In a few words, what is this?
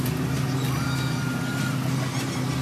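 boat engine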